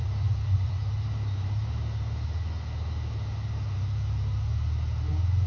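Steady low rumble of wind buffeting the microphone.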